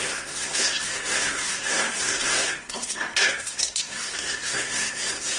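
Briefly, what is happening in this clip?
Wire brush scrubbing a rusty steel dagger blade under running water, with rapid rasping strokes over the splash of the water stream and a few sharper knocks.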